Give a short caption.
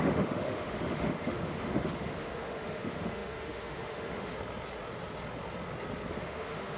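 Steady engine drone mixed with wind noise on the microphone and the wash of harbour water.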